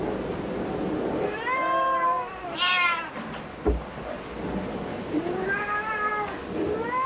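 A domestic cat meowing four times, the calls rising and falling in pitch, the second short and high, the third longer and lower. A single thump about three and a half seconds in.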